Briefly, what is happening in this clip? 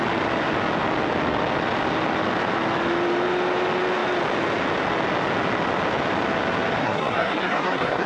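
Motorcycle at speed: heavy wind rush over the fairing-mounted camera.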